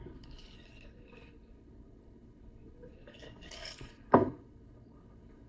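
Light clatter of dishes and tableware on a table, with one sharp knock about four seconds in that is the loudest sound, and a small click near the end.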